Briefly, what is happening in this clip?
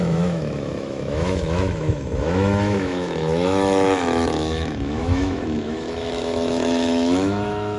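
Radio-controlled aerobatic model plane's engine and propeller.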